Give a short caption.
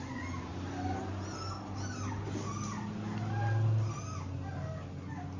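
Four-week-old XL pitbull puppies whimpering and squealing in many short high-pitched cries while being handled and given a paste dewormer by syringe.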